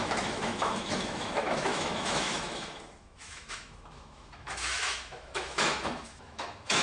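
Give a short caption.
Wooden workbench's fold-out extension board being slid out and set in place: a scraping, sliding noise.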